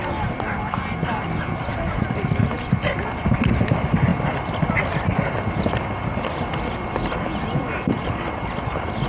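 Hoofbeats of a cantering Thoroughbred/Welsh cob cross mare on grass turf, coming as irregular dull thuds. A sharper knock stands out about three and a half seconds in.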